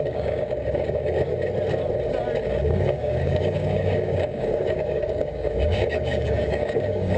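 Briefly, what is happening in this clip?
Off-road race vehicle's engine running steadily as it drives over a rough dirt track, with a continuous drone and low rumble.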